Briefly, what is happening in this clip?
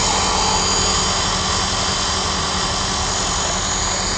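450-size electric RC helicopter flying low, its motor and rotor head giving a steady high whine over the whirr of the spinning blades.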